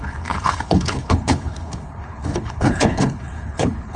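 A hand working a loose, damaged piece of body trim at the edge of a car's wheel arch, making an irregular run of clicks, knocks and rattles.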